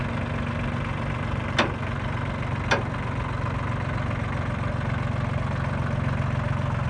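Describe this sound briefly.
New Holland TC30 compact tractor's three-cylinder diesel engine running steadily at low speed while the tractor is driven off a trailer.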